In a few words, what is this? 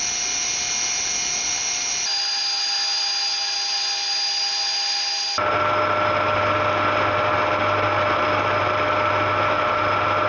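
lathe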